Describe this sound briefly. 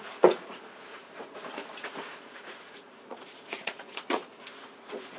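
Scattered light knocks, taps and rustles of small objects and papers being handled on a counter.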